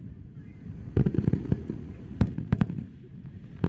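Aerial fireworks shells bursting: sharp bangs with a low rolling echo. There is a quick cluster of reports about a second in, a few single reports around the middle, and another cluster near the end.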